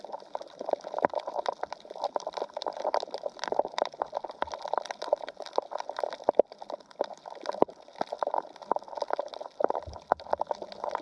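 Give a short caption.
Underwater sound from a camera just below the surface over a shallow coral reef: a steady crackling, bubbling water noise made of many fine clicks.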